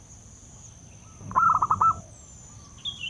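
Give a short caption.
Zebra dove cooing.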